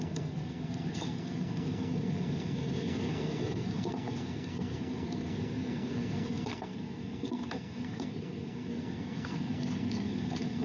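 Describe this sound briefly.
Scissors cutting wooden ice cream sticks.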